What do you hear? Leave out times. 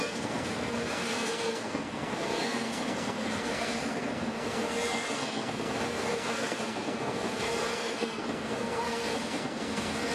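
BNSF freight train of empty intermodal well cars (a 'bare table' train) passing close at speed: continuous loud steel wheel-on-rail noise with a steady low ringing hum and a regular clickety-clack of wheels over the rail joints.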